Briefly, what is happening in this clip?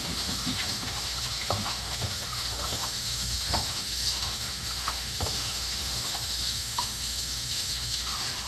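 Kitchen tap running into a plastic container of fish fillets in a stainless steel sink, with small splashes as a hand swishes the fillets through the water.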